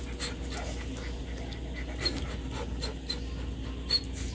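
Golden retriever panting, a steady run of quick, short breaths, about two or three a second.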